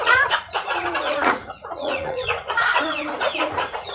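Poultry clucking: many short, overlapping calls that slide down in pitch, following one another without a break.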